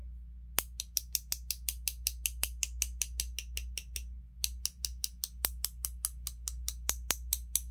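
Two paintbrushes knocked together in quick taps, about six a second, to flick white acrylic paint off the bristles as splattered stars. The tapping runs in two bursts with a short break about halfway.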